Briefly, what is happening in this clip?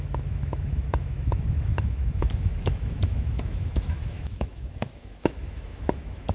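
Hatchet chopping lightly into the top of a wooden log.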